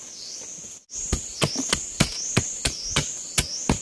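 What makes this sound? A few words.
chopping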